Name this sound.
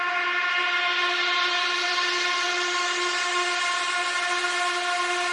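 drone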